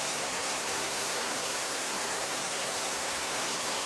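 Heavy rain pouring down, a loud steady hiss.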